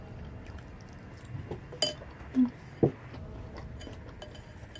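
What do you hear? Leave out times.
Mouth-close chewing of crunchy French toast cereal, with a plastic spoon scraping and clicking against the bowl as more is scooped.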